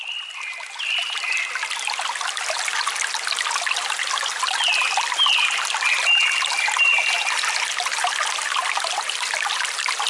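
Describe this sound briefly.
A small stream trickling faintly and steadily, with an animal's short high chirps coming in four quick runs of several calls each.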